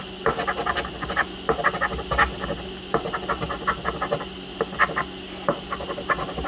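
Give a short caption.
A large coin scratching the coating off a paper scratch-off lottery ticket in quick back-and-forth strokes, with short pauses now and then.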